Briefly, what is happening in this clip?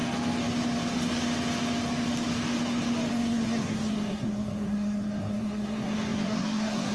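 Concrete mixer truck's diesel engine running steadily as its drum turns and discharges wet concrete down the chute.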